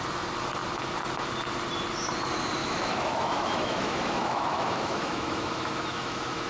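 Outdoor ambience: a steady hiss with a few faint clicks about a second in and brief faint high bird chirps a little over two seconds in.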